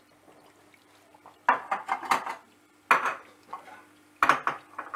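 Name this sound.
dishes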